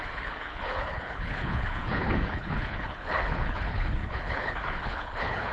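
Mountain bike rolling fast over a dry, rocky dirt trail, heard from a handlebar-mounted camera: tyres crunching over gravel and the frame and bars rattling and chattering over the bumps, with a low rumble of wind and vibration.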